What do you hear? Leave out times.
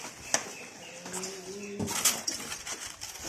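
Cardboard box and packing being handled: items such as polystyrene sheets and a product carton are lifted out, with scattered knocks, clicks and rustles.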